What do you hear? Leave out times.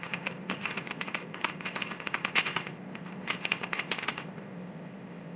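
Typing on a backlit mechanical keyboard.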